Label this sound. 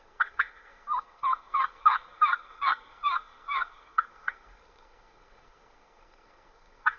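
turkey call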